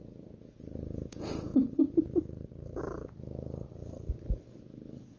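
Domestic cat purring close to the microphone, swelling and fading with each breath, with a few quick sharp sounds about one and a half seconds in.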